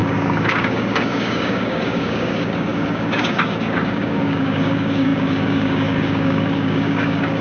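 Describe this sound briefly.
JCB 3DX backhoe loader's diesel engine running steadily under hydraulic load as the loader bucket tips soil into a truck body, with a handful of short knocks along the way.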